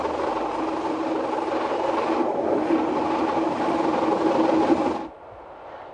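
Metre-gauge electric train running along the track, heard from the front of the train: a steady rolling rumble of wheels on rails with a steady hum. About five seconds in it cuts abruptly to a much quieter train sound from a distance.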